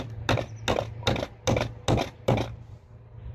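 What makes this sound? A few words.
hatchet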